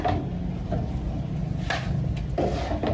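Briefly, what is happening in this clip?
A metal bowl scraping and knocking against a large aluminium pot as wet rice is scooped out and dumped into perforated aluminium colanders.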